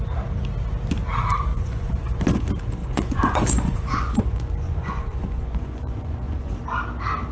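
Clicks and clinks of a handbag's metal strap clasp and hardware being handled, the sharpest about halfway through. Short animal whines sound several times in the background.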